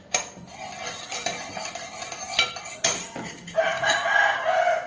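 Plastic spatula scraping thick cake batter and knocking against a mixing bowl a few times as the batter is scooped out. A rooster crows twice in the background, each crow a long call of a second or more.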